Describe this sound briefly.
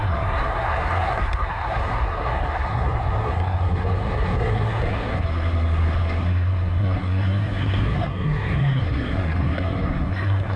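Wind rushing over a bicycle-mounted camera's microphone, mixed with road and traffic noise, as the bike rides at speed.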